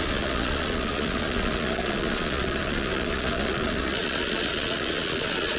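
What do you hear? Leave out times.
Engine of soybean harvesting machinery running steadily under an even mechanical rush of noise.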